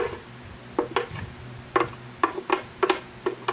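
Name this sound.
blender jar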